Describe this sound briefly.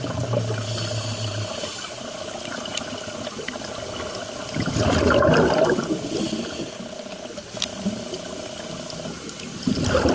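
Scuba diver breathing through a regulator underwater: a short hiss on each inhale.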